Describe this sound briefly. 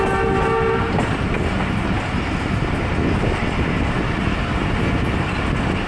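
Moving passenger train heard from a coach window: steady rumble and clatter of the wheels on the track.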